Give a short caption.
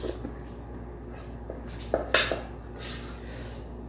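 Metal spoon clinking against a stainless-steel pot and its lid while eating ramen: a few separate clinks and scrapes.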